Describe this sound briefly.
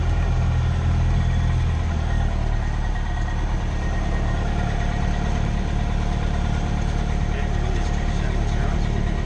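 Cessna 172S's 180-horsepower four-cylinder Lycoming engine and propeller running steadily at power for takeoff, heard inside the cabin.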